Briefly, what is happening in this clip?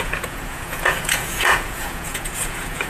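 A few light clicks and taps as leaf-wrapped jackfruit ada parcels are set down and shifted on a perforated metal steamer plate.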